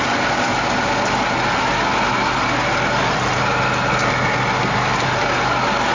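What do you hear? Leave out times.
International MaxxForce 7 V8 turbodiesel engine idling steadily.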